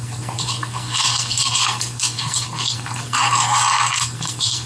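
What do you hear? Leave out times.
Cat crunching dry kibble.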